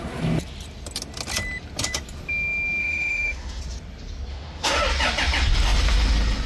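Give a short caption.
A 2015 Toyota Fortuner G's 2.5-litre D-4D turbo diesel is started: a few clicks and a short beep.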